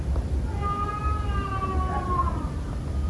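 A faint, drawn-out animal call with a whimpering, meow-like quality, lasting about two seconds and slowly falling in pitch, followed by a shorter one near the end.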